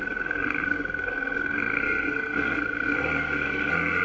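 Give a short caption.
Off-road vehicle engine running on a dirt trail ride, its pitch rising and falling again and again with the throttle, under a steady high-pitched whine.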